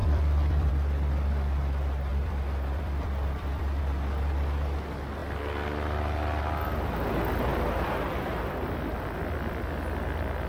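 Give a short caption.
Paramotor engine and propeller running steadily in flight, a constant drone with a deep hum, mixed with wind noise.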